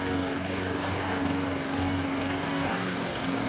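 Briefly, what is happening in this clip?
Sterwins petrol walk-behind rotary lawn mower running steadily at an even engine pitch while cutting long grass.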